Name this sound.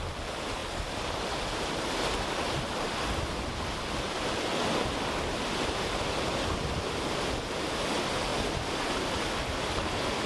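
ocean surf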